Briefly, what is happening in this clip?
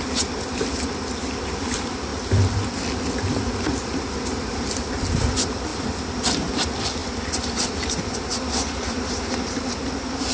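Honeybees buzzing in a steady hum around opened hives, with scattered light clicks and a few heavier knocks through it.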